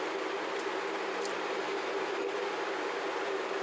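Steady background hiss with a faint low hum: room tone, with a couple of faint ticks about a second in.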